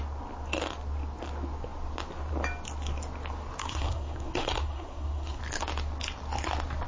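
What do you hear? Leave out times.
A person chewing and biting raw blue swimmer crab meat close to a clip-on microphone: many short, sharp wet clicks and crunches, over a steady low hum.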